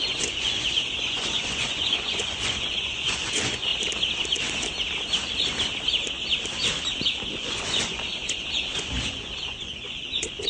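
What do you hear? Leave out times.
A large flock of four-day-old broiler chicks peeping continuously, a dense chorus of high chirps.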